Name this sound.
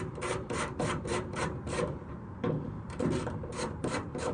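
ratchet wrench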